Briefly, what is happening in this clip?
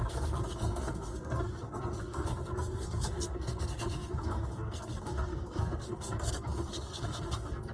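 Fine paintbrush strokes scratching lightly and irregularly on a paper journal page, over a steady low background hum.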